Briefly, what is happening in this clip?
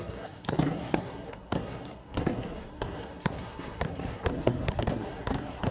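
Strings of firecrackers going off in a loud, continuous rapid crackle of bangs, dipping briefly a few times.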